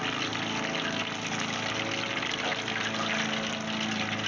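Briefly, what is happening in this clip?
Breaded yellow perch deep-frying in hot oil in a cast-iron pot, a steady bubbling sizzle.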